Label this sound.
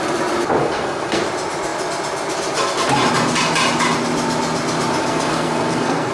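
bakery machine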